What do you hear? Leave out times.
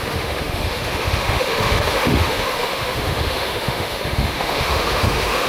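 Shallow seawater washing and trickling among rocks, with wind rumbling on the microphone.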